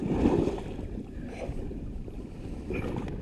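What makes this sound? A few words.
sea waves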